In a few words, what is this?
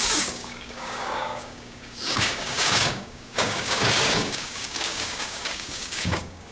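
water tap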